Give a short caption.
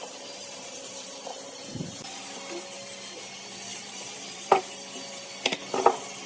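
Wooden staves knocking against each other and the round wooden base as they are worked into place by hand.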